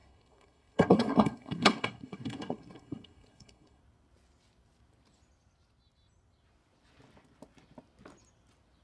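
Seasoned, oiled chunks of potato, corn, squash and peppers tipped from a glass bowl into a stainless steel roasting pan: a loud tumble of many knocks lasting about two seconds. Near the end, a spoon moves the vegetables around with light clicks against the metal pan.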